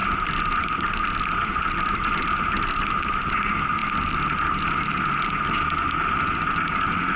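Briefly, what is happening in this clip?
ATV engine running steadily as the machine rides along a dirt trail, an unbroken drone with a constant mid-pitched hum over it.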